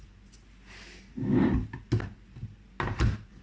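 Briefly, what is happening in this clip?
Plastic clicks, knocks and a short scrape as a Sencor Nutri Blend personal blender's blade assembly is handled and screwed onto its cup.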